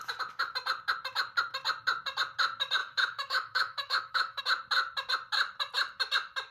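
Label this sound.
chukar partridge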